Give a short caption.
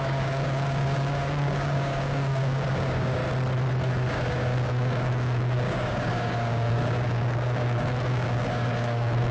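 Racing outboard engine of a tunnel-hull powerboat running flat out, heard from on board as a loud, steady drone.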